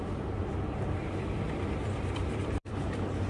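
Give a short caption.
Steady rush of tap water running into a small sink while hands are washed, over a low hum.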